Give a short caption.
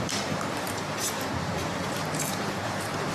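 A person eating instant noodles off a fork.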